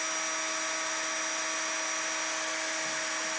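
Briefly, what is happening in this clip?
CNC router spindle running at fairly low speed with a single-flute 1/8-inch high-helix end mill cutting 1/4-inch black ABS sheet: a steady whine over a constant hiss of cutting.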